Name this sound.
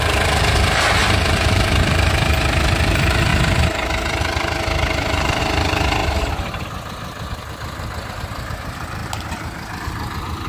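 diesel engine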